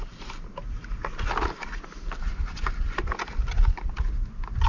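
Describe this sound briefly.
A .45 Colt handgun being reloaded by hand from an ammunition box: scattered metallic clicks and clinks of cartridges and gun parts.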